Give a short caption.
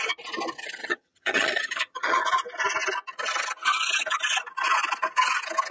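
Hand file rasping in quick back-and-forth strokes against the edges of a rectangular cutout in a sheet-metal plate, squaring and enlarging the opening.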